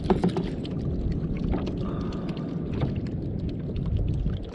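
Steady wind and water noise on a jet ski drifting at sea, with a few light clicks and knocks from handling a fishing line and bait jig.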